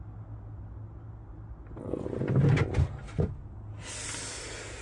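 Plastic lid being handled on a plastic filter barrel: a few low knocks, two sharp ones about a second apart near the middle, then a hand sliding across the lid with a hiss.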